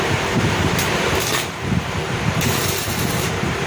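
Stick arc welding: the arc's steady crackle as a tack weld is laid on the steel chassis tubing, flaring louder briefly about one and a half seconds in and again for about a second past the middle.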